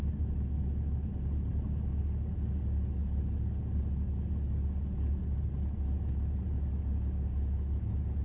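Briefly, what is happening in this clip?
Light single-engine propeller airplane's engine running steadily at low power, heard from inside the cockpit, as the plane rolls out and taxis after landing.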